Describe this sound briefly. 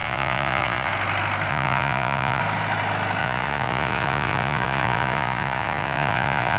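Ford 6640 farm tractor's diesel engine working under load through its loud exhaust stack as it pushes soil with a front blade; the exhaust note is very fierce and rapping.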